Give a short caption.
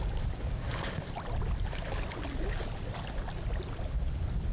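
Wind buffeting the microphone on open water, with small splashes and water lapping against the hull of a small boat.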